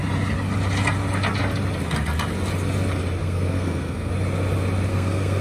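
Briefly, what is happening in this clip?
JCB 432ZX wheel loader's diesel engine running steadily under load, with a wavering whine above the drone.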